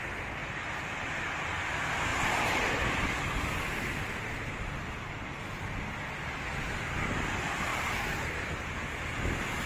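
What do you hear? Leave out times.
Road traffic on a city street.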